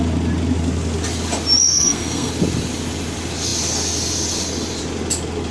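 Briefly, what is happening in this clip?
The steady low running hum of a bus, heard from inside.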